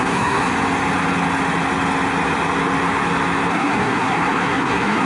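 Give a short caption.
Diesel engines of a Challenger rubber-tracked tractor and a John Deere combine harvester running steadily as the tractor tows the combine, stuck in mud, across the field.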